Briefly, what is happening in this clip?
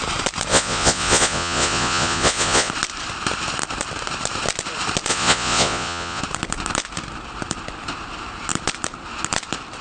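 Ground firework fountain burning.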